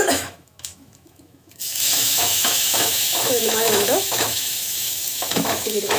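Oil sizzling steadily on a hot iron tava as finger millet roti dough is patted flat on it by hand. The sizzle starts about two seconds in, after a short noise and a second of near silence.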